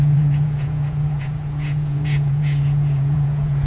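A steady low hum, with about six faint short sounds coming roughly half a second apart.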